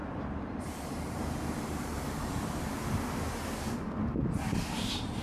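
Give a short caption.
Kawasaki Zephyr 1100RS's air-cooled inline-four idling steadily through an aftermarket muffler.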